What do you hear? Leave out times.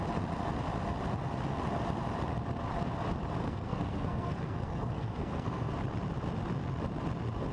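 Steady wind rumble on a seatpost-mounted action camera's microphone as a road bike descends at about 50 km/h, mixed with road noise.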